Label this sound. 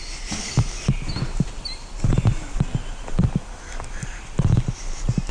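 footsteps, bird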